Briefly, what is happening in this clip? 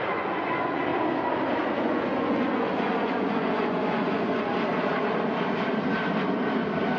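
Boeing 777-200ER's GE90 turbofan engines at takeoff thrust as the jet climbs out overhead.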